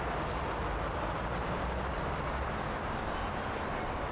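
Steady vehicle noise: a low rumble under an even hiss, with no single event standing out.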